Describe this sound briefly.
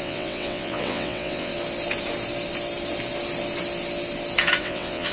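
A steady machine hum with a few light taps and crinkles of aluminium foil cake cups as they are handled while batter is piped into them.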